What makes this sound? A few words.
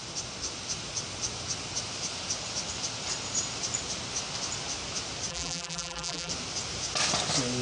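insects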